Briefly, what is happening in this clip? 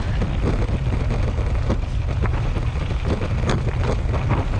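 Mountain bike riding down rocky dirt singletrack, heard from a camera on the bike or rider: a steady, deep wind rumble on the microphone under a constant clatter of tyres on gravel and the bike rattling over bumps.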